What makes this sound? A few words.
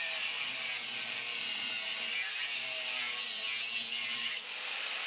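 angle grinder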